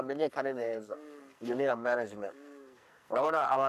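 A man speaking close to the microphone, in phrases broken by short pauses; the words are not English, or the recogniser could not make them out.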